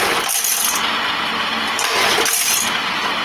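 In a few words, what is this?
outboard motor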